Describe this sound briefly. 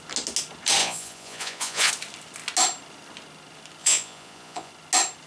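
Irregular sharp metallic clicks and clinks, some with a brief high ring. A steel socket and a click-type torque wrench are being fitted to, and handled on, a coupling clamped in a bench vise.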